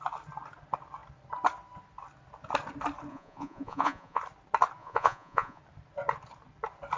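Homemade glue-and-borax slime being kneaded and mixed by hand, an irregular run of small clicks and squelches, several a second.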